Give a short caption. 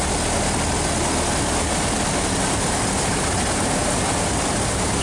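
Maule MX-7 light aircraft's piston engine and propeller at low power, with wind noise, heard from inside the cockpit through the landing.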